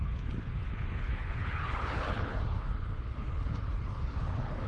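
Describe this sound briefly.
Wind buffeting the microphone as a bicycle rides along, a steady heavy rumble, with cars passing on the road alongside.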